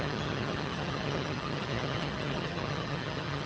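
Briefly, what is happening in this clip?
New York City subway train running through a tunnel: a steady rumble of wheels on rail.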